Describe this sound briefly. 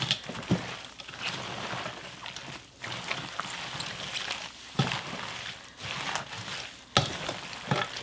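Gloved hands tossing young radish and napa cabbage kimchi in a runny chili seasoning in a stainless steel bowl: continuous wet squelching and rustling of leaves, with irregular sharp clicks.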